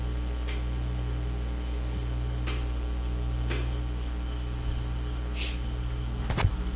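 Steady low electrical hum on the recording, with a few faint clicks and short hisses, and one sharper click about six and a half seconds in.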